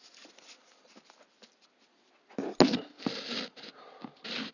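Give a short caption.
Handling noise of a phone being moved and set down.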